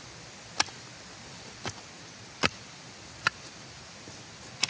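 A hoe chopping into loose earth to dig a planting hole: about six separate strikes, roughly one a second.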